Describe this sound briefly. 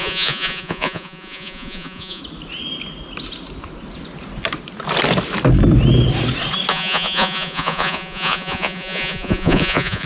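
Scattered sharp clicks and knocks.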